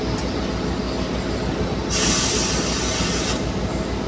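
Compressed-air blow gun hissing in one blast of about a second and a half, starting about two seconds in, aimed into the engine block's ports. A steady low hum of machinery runs underneath.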